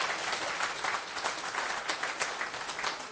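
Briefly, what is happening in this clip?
Audience applauding in a lecture hall.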